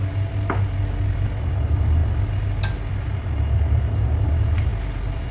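Steady low hum and rumble of a portable electric hob heating a pan of liquid toward the boil, with a few light clicks as a spoon adds spice powder.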